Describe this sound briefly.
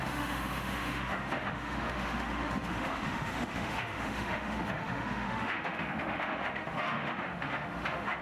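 Excavator diesel engine running while the bucket presses down on and scrapes through demolition debris, with wooden panels and sheet metal repeatedly cracking, splintering and clattering.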